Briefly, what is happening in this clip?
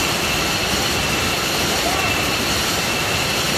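Shallow rocky jungle stream rushing steadily, a loud, even rush of water.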